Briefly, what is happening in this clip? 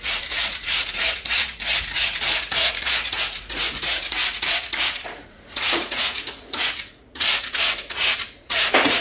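Trigger spray bottle squirting cleaning liquid onto a stainless steel sink, pumped rapidly in runs with short pauses.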